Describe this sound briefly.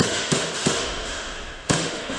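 Airsoft guns firing in a large indoor hall: about ten single sharp cracks at irregular intervals, each with a short echo, over a steady rustling background.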